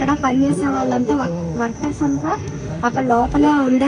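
A woman talking, with a faint, steady, high-pitched insect chirring underneath.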